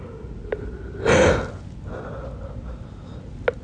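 A man draws one short, audible breath through the nose close to the microphone about one and a half seconds in, with a couple of faint mouth clicks before and after.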